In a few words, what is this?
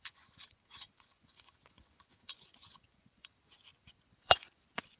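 cloth rustling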